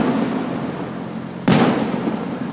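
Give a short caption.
Aerial firework shells bursting.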